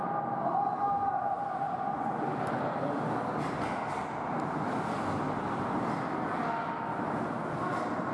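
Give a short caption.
Indoor ice hockey game: skates scraping and carving on the ice, with sharp clacks of sticks and puck, under the steady din of the rink and spectators. A faint held tone wavers in pitch through much of it.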